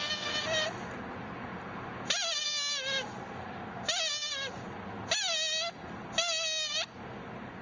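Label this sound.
straw squeaker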